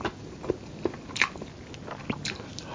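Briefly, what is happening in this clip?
A person eating roast chicken by hand: biting into the meat and skin and chewing, a run of short, irregular mouth sounds.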